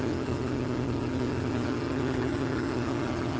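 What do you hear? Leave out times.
Single-cylinder Predator 212-based 223cc stroker engine on a bike, pulling at a steady pitch under throttle while being ridden.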